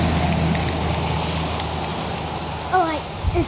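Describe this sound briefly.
Shallow river water rushing and rippling steadily, with light scattered clicks.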